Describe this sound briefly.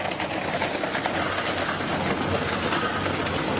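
Double-shaft shredder running under load, its two toothed shafts tearing up woven bags: a steady, dense mechanical grinding with constant clatter over a low motor hum.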